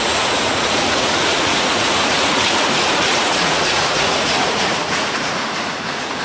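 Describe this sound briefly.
A train passing close by: a steady, loud rush of wheels on rail.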